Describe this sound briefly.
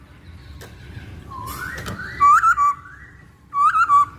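Masked laughingthrush (poksay Hongkong) calling.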